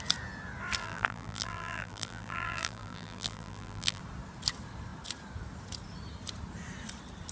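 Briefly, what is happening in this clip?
A few short calls from a bird over a steady low rumble.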